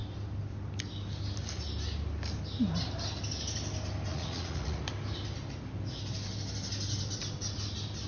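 Chewing and crunching of crisp raw vegetables, with leaves rustling and a few small clicks, over a steady low hum.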